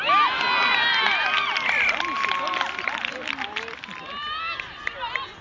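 Several voices shouting and calling at once across a rugby pitch. They start suddenly just after the start, are loudest for about three seconds, then thin out to scattered single calls.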